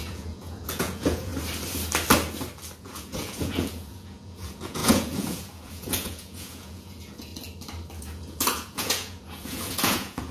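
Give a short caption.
Utility knife cutting through packing tape and cardboard on a shipping box, with irregular scrapes and knocks of the blade and the cardboard being handled.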